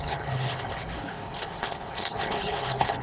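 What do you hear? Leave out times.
Origami paper being folded and creased between the fingers: irregular rustling and crinkling with scattered sharp crackles as folds are pressed flat, a few of them louder snaps.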